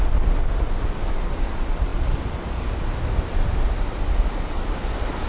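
Ocean surf breaking and washing up a sandy beach, a steady rushing, with wind rumbling on the microphone.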